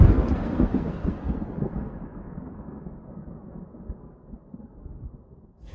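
Rumble of a large explosion dying away, fading steadily over about five seconds from loud to faint, then cut off abruptly near the end.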